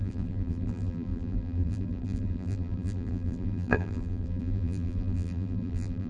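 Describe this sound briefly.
Small kitchen knife cutting an apple held in the hand.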